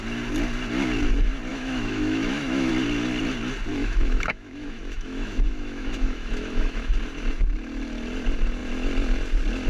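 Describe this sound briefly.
Dirt bike engine pulling up a steep, rocky trail.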